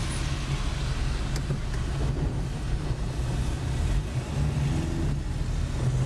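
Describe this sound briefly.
Car driving on a rain-soaked road, heard from inside the cabin: a steady low engine and road rumble with a hiss of tyres on the wet surface.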